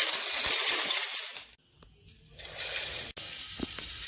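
A burst of clattering as plastic K'NEX pieces tumble onto a tile floor. After a short gap comes a quieter, steady rattle of a K'NEX coaster car rolling along its plastic track.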